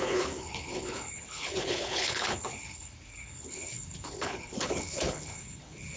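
A handful of light clicks and knocks as the plastic oil filter housing and new filter are handled and fitted by hand in the engine bay.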